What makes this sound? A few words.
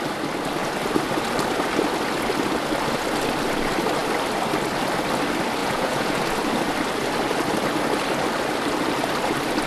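stream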